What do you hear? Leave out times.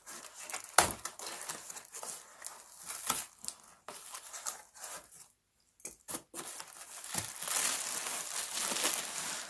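Scissors snipping through tape-wrapped cardboard packaging, and the cardboard being torn and crinkled open by hand, in irregular rustling and ripping sounds.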